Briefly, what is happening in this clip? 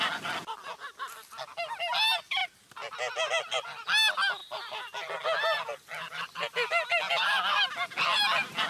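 A flock of geese honking.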